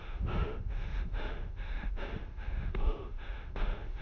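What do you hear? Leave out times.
A hiker's heavy, rapid breathing.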